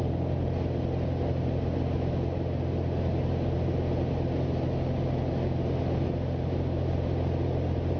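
Small plane's engine and propeller droning steadily, heard from inside the cabin: a loud, unchanging low hum with a rushing noise over it.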